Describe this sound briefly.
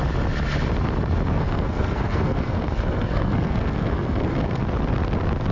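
Steady wind rush over the microphone on a moving BMW S1000XR motorcycle, with the engine running underneath.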